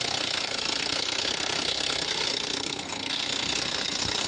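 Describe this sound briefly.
Pionjar 120 petrol rock drill hammering its drill steel into stone. Its two-stroke engine runs on with rapid, steady impacts.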